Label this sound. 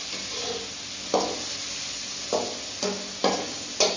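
frying pan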